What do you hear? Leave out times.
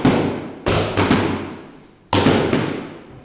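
Sticks striking stacked car tyres over and over.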